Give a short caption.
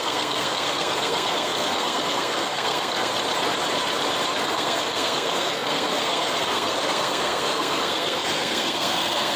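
John Deere 70's two-cylinder engine running steadily under load as it pulls a haybine, mixed with the clatter of the International 990 haybine's cutterbar and reel. It is loud and even, heard from the open operator's seat.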